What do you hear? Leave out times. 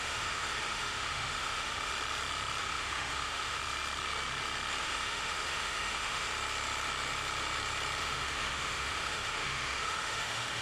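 Reciprocating saw (Sawzall) with a Diablo blade running continuously, cutting through the rusted-on steel shaft of a condenser fan motor.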